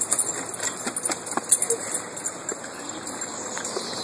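A dog's collar tags jingling faintly in scattered light clicks as the dog runs, over a quiet outdoor background hiss.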